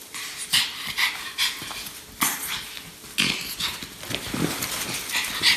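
Two small dogs making short, irregular noises and panting, one nosing into a soft fabric pet carrier while the other is inside it.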